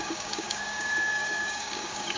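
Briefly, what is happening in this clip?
Underwater recording of a scuba diver's regulator breathing, with surges of bubbling exhaust and scattered faint clicks.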